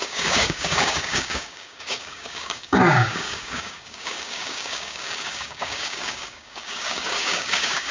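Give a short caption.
Plastic bubble wrap crinkling and rustling as hands unwrap a boxed model train coach.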